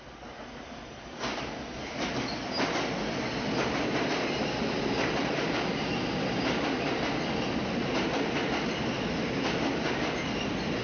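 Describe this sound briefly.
New York City subway trains: one runs through on the express track, its wheels and cars rumbling loudly with sharp clicks over the rail joints.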